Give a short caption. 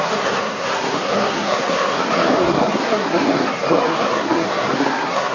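Torrential downpour.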